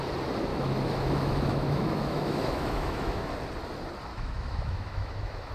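Surf washing and foaming over shoreline rocks, with wind buffeting the microphone in a steady low rumble.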